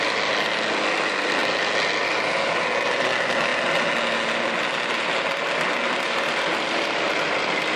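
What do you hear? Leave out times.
Electric rug-dusting machine (a motorised rug beater) running as it is pushed across a rug: a loud, steady mechanical noise.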